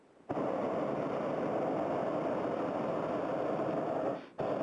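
Hot air balloon's propane burner firing: a loud, steady rushing blast starts abruptly about half a second in, cuts out briefly near the end, then fires again.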